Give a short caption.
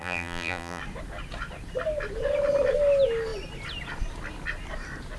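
Chickens calling.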